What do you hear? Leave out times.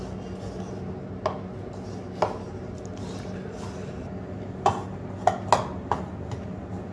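Irregular light clicks and knocks of fingers and the plastic bowl as hands press and knead crushed Oreo mixture.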